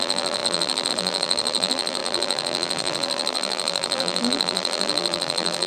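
A high trill pulsing many times a second from calling animals, running steadily with no change.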